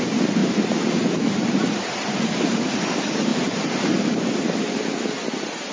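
Sea surf washing on the beach, with wind buffeting the microphone; the noise eases off near the end.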